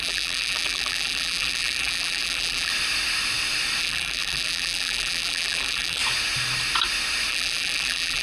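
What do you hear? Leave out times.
Steady hiss of recording noise.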